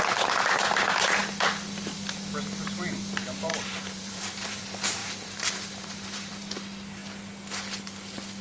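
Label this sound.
applause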